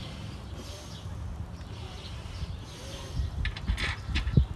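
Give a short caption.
Outdoor background of birds calling over a steady low rumble.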